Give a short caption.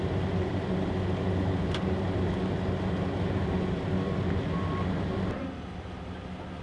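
Ford pickup truck's engine idling steadily, with a couple of light clicks as the plug is handled.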